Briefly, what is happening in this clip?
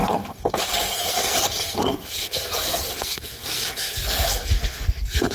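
Irregular scraping and rubbing strokes of a hand tool working on wood.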